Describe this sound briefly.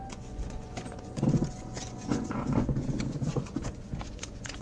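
Trading cards being handled and slid in and out of a ring binder's plastic pocket pages: scattered light clicks and plastic rustles.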